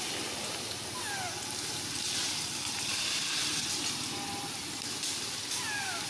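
Two short, high, falling calls from an infant long-tailed macaque, one about half a second in and one near the end. A few light clicks come just before the second call.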